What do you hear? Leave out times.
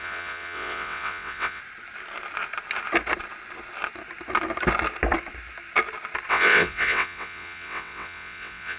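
A scuba diver's breathing heard through an underwater camera housing: irregular bursts of exhaled bubbles rattling and gurgling past.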